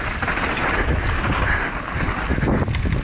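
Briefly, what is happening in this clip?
Downhill mountain bike ridden fast down a dirt and rock trail: the rumble of knobby tyres on loose ground and frequent clattering knocks from the bike over bumps, under heavy wind buffeting on the action camera's microphone.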